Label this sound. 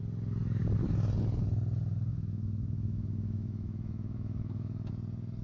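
motor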